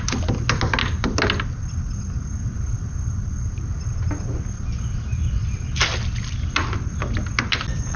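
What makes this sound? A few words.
crab net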